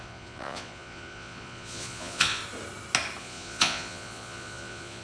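Three sharp hammer blows on metal in quick, even succession, each ringing briefly, over a steady low background hum. A softer knock comes about half a second in.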